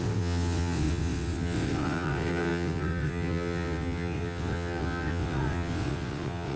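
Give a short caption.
A pack of IMCA Sport Mod dirt-track race cars running together around the oval, their V8 engines blending into one steady drone.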